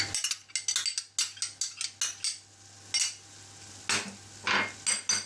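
Metal spoon clinking and scraping against a small bowl and a stainless steel saucepan as sour cream is spooned in and stirred into a cocoa-and-butter mixture: a dozen or so sharp, irregular clinks.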